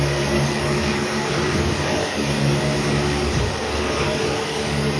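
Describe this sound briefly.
Dyson Ball upright vacuum cleaner running over carpet with a steady motor hum. The hum dips briefly a few times as it is pushed back and forth.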